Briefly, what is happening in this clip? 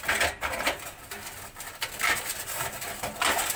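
Fingers working the wiring and terminal on the heating element inside an old sheet-metal electric heater: irregular small metallic clicks, taps and scrapes.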